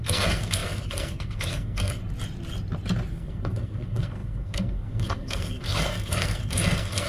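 Sewing machine stitching along the edge of a fabric collar band, a steady motor hum under the needle's clatter, in uneven runs that are louder near the start and again toward the end.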